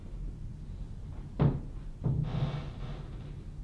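A single sharp thump about one and a half seconds in, followed shortly by a rustling noise lasting about a second.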